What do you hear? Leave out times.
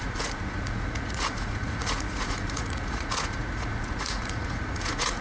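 A Shengshou kilominx puzzle being turned quickly by hand: irregular plastic clicks and clacks as its faces rotate and snap into place, over a steady faint electrical hum.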